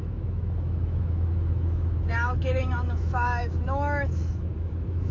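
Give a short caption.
Steady low drone of road and engine noise inside a car cruising at freeway speed.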